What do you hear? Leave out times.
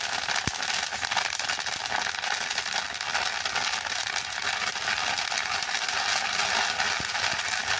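Water lily seeds popping in hot sand in a metal karahi while being stirred: a dense crackle of tiny pops over the scrape of moving sand.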